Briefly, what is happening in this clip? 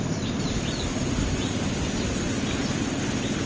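Rural outdoor ambience.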